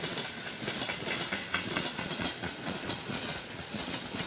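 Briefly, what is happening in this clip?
Heavy freight train of open gondola wagons rolling past behind 2ES5K Ermak electric locomotives: steady rumble and clatter of the wheels on the rails.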